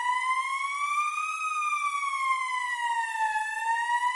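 Siren wail: one loud, buzzy tone slowly rising for about two seconds, falling for about two, then starting to rise again before it cuts off suddenly.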